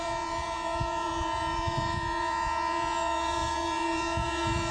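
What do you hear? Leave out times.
Approaching rail vehicle sounding its air horn: a brief end of one blast.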